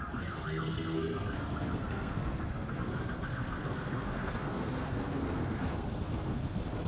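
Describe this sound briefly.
Motorcycle engine running hard under steady heavy wind rush on the microphone while riding fast.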